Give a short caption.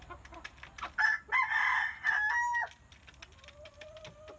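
Chickens pecking grain from a feed trough, a fast patter of sharp taps, with soft clucks in between.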